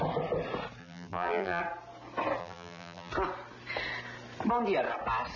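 Short spoken phrases with pauses between them, over a steady low hum.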